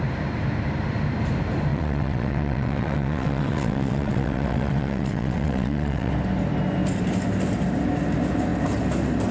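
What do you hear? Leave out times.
Class 56 diesel locomotive 56312, with its Ruston-Paxman 16-cylinder engine, approaching at the head of a passenger train. Its engine grows steadily louder.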